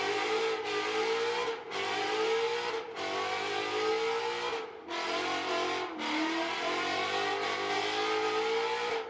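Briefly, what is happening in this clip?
Ford Mustang engine held at high revs in a burnout.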